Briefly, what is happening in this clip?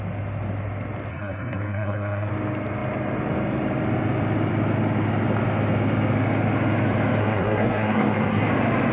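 Caterpillar motor grader's diesel engine running as the machine pushes gravel with its blade.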